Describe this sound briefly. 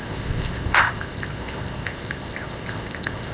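Shih-poo puppy gnawing a chew stick: faint, scattered clicks and crunches of its teeth on the chew.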